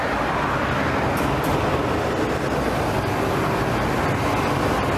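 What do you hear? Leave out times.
Street traffic at an intersection.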